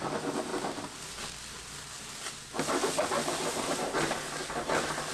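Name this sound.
frying food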